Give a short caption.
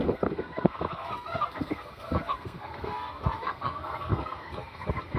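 A large flock of white broiler chickens clucking, many short calls overlapping without pause.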